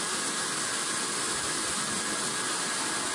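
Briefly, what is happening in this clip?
Date washing and drying machine running: a steady rush of air from its drying blowers, blowing through the hoods over wet dates on the mesh conveyor, with a thin steady whine throughout.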